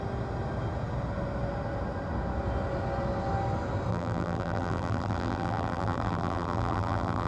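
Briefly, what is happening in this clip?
Massey Ferguson Cerea 7278 combine harvester running steadily while threshing.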